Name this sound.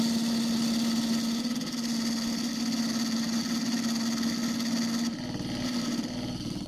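wood lathe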